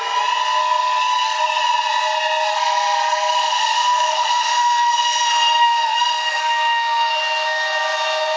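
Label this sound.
steam whistle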